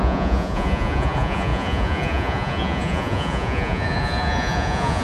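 Steady low rumble of vehicle noise, with faint high-pitched squealing tones coming in about half a second in.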